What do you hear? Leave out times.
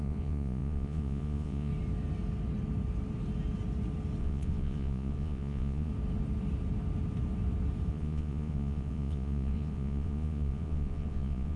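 Cabin noise of an Airbus A320-232 taxiing on its IAE V2500 engines at low power: a steady low rumble with a thin steady whine over it.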